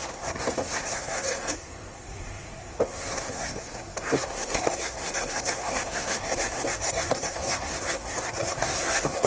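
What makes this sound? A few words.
sizzling caramel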